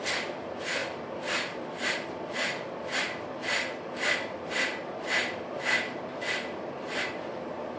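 A person breathing hard in a quick, even rhythm, about two sharp breaths a second, that stops about seven seconds in, followed by one louder breath near the end.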